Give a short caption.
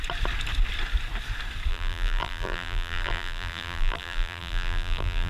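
Mountain bike rolling over dirt and gravel singletrack: steady tyre noise with frequent sharp rattles and clicks from the bike over bumps, and wind rumbling on the microphone.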